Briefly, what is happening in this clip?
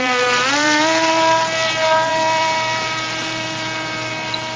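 RC model airplane's motor and propeller buzzing overhead with a high, steady whine.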